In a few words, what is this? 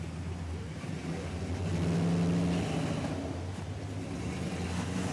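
truck engine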